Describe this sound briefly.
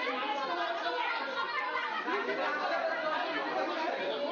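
A crowd of many people all talking at once: loud, continuous overlapping chatter with no single voice standing out.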